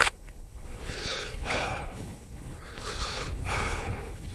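A single sharp click about three-quarters of half a second in, then a man breathing hard, several audible breaths in and out close to the microphone.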